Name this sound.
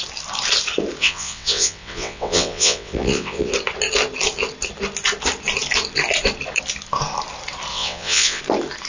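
eating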